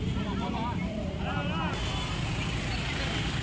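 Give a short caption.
Street ambience with a steady low rumble of motor scooters and traffic, and people talking in the crowd.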